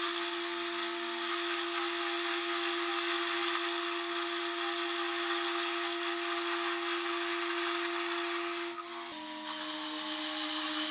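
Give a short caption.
Mini metal lathe running, its motor giving a steady whine, while the tool turns an aluminium workpiece with a hiss of cutting.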